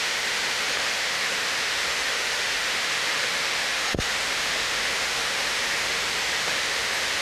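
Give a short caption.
Steady hiss, strongest in the upper range, with three sharp pops.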